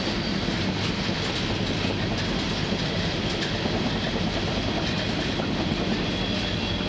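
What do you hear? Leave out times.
Riding freight car's steel wheels rolling on the rails, a loud, steady rumble and rattle. Several brief high wheel squeals cut through it.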